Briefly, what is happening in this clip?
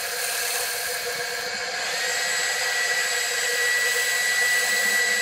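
Grizzly 3 hp wood lathe running with a steady electric whine.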